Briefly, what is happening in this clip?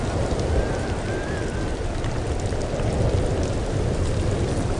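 Waterfall: a steady, even rush and patter of falling water splashing, like heavy rain.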